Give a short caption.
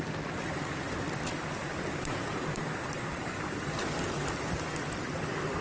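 Stream water running steadily.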